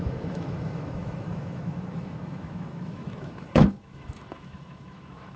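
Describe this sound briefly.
A steady low hum in the 2005 Toyota Tacoma's cab.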